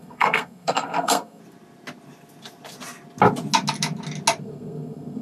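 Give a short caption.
Steel tool parts clicking and clunking as a collet fixture is handled and clamped in a milling-machine vise.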